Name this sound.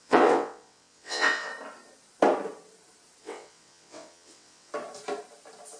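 bottles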